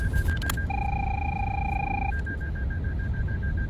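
Toyota Raize's in-cabin reversing beeper, beeping rapidly at about six beeps a second: the car is in reverse gear. About a second in the rapid beeping gives way for a second and a half to a longer, steady warning tone, then resumes.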